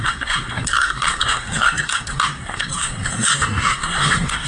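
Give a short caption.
Chewing a mouthful of food thickly coated in white sesame seeds: a steady stream of many small, dense crunchy clicks without a pause.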